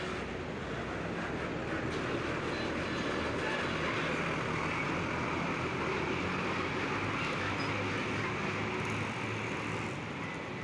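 Intercity coach pulling away at close range: engine running and tyres rolling in a steady, loud rumble and hiss, fading slightly near the end as it moves off.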